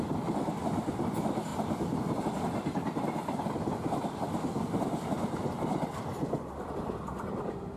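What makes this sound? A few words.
train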